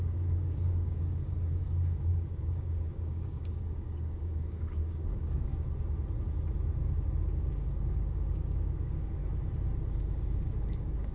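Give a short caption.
Truck engine running steadily at low road speed, heard as a deep, continuous drone from inside the cab.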